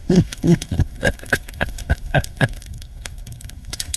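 A man's soft, breathy laughter: a quick run of chuckles, about three a second, trailing off after two and a half seconds.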